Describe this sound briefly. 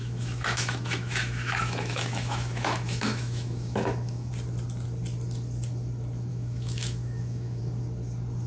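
Small drone accessories and their boxes being handled and set down: scattered light clicks and knocks.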